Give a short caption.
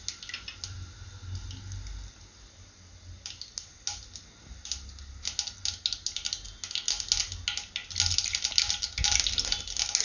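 Mustard seeds popping in hot oil for a tempering.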